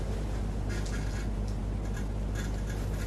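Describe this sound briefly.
A steady low electrical hum with irregular bursts of crackling static over it.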